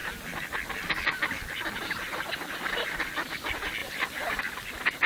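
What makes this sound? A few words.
duck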